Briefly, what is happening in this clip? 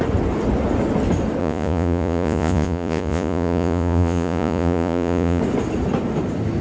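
Class 56 diesel locomotive's Ruston Paxman 16-cylinder engine running under power.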